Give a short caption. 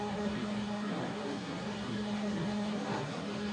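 Engine drone.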